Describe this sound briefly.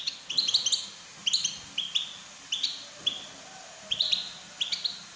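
European goldfinch singing.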